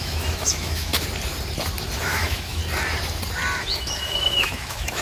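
Birds calling outdoors: three short, harsh calls in the middle, then a quick rising chirp and a held high whistled note that drops away at its end. A few sharp clicks come early on.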